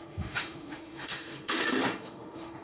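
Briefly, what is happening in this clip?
Metal kitchen tongs clinking and scraping against a metal baking tray and a china plate as a piece of barbecued fish is served out: scattered short clinks.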